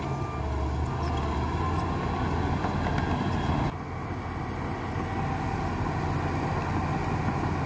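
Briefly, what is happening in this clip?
Heavy earthmoving machinery running steadily with a low engine drone.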